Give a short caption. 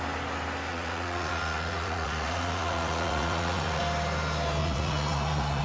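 Diesel engine of a tandem drum asphalt roller running steadily at close range, a loud continuous drone with a constant low hum.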